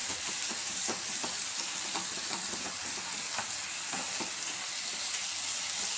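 Grated beetroot and carrot sizzling in a pan on the stove, nearly cooked through, while a flat spatula stirs them. Scattered short scrapes and taps of the spatula against the pan sound over the steady sizzle.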